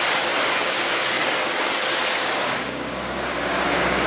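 Brown flood water rushing and surging against the sides of a Land Rover 90 as it wades through deep water. The rushing eases briefly about three seconds in, and the diesel engine's low steady running comes through under the water noise.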